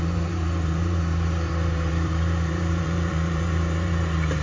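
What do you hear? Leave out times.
Ride-on mower engine running steadily at mowing speed, slowly growing louder as the mower comes down the hill, with two brief dips in engine speed.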